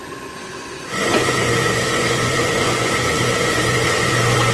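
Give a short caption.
Stone block-cutting machine running steadily with its water spray hissing, a continuous mechanical hum with a few held tones.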